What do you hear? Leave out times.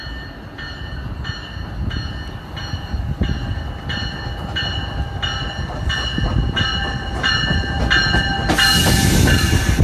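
NJ Transit multilevel commuter train pulling into a station.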